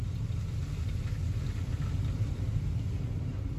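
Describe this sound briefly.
Steady low rumble of a car driving on a wet road, heard from inside the cabin: road and tyre noise with the engine underneath.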